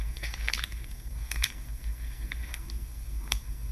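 Foil wrapper of a Pokémon card booster pack crinkling in scattered short clicks as it is handled in the fingers, over a steady low hum.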